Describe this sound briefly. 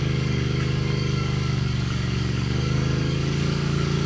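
Snorkelled ATV engine running under changing throttle while riding.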